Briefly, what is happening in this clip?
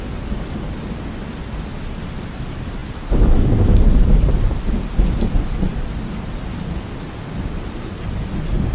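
Steady rain with thunder.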